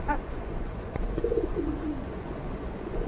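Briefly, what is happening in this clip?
Seagull calling.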